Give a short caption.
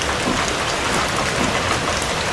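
Steady rain falling, an even hiss dotted with many separate drops ticking.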